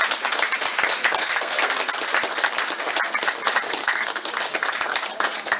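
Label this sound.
applause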